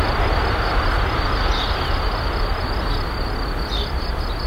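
Jet engines of a twin-engine airliner at takeoff thrust, heard from behind as it lifts off and climbs away: a loud, deep rumble that fades slowly.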